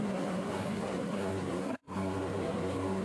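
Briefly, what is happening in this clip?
Steady mechanical drone of running chiller machinery: a strong low hum with several held tones over a rushing noise.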